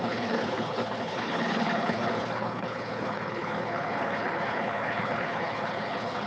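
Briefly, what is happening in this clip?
Heavy truck engine idling steadily. A few sharp knocks cut through it.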